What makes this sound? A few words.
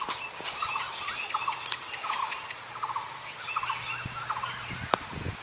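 animal call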